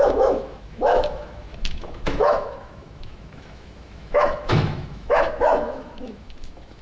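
A dog barking repeatedly: about a dozen short, sharp barks in loose runs, with a lull about three seconds in.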